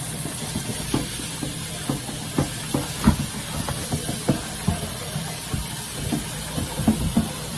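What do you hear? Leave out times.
Tap water running steadily into a sink while a pot lid is washed, with scattered clinks and knocks of the lid against the sink.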